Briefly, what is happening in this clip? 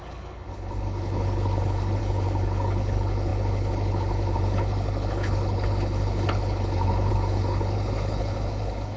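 Diesel tractor engine idling close by, a steady low drone whose note shifts a few times, with a few sharp clicks.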